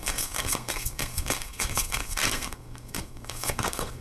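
A deck of oracle cards being shuffled by hand: a quick run of card flicks and rustles, with one louder snap about two and a half seconds in, thinning out near the end.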